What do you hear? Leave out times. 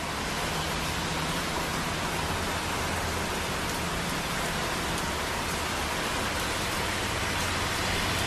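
Light rain dripping on concrete close by, over the steady noise of busy traffic on wet roads below.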